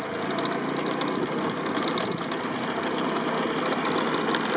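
Small motorcycle engine running steadily while riding along a dirt track, mixed with steady riding noise.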